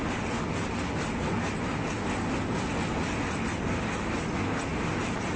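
Passenger train running along the track: a loud, steady rumble and rattle of the carriage and its wheels on the rails.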